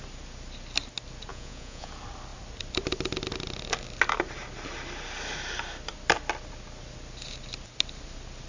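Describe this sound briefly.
Scattered light clicks and taps of small plastic Littlest Pet Shop figurines handled and set down on a plastic playset, over a steady hum.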